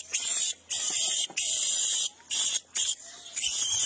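Macaques giving a rapid series of harsh, high screeching calls, about seven in quick succession.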